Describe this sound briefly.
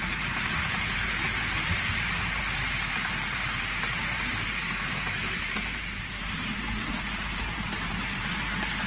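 OO gauge model train of Cavalex TEA oil tanker wagons running on the track: a steady rushing hiss of metal wheels rolling on the rails.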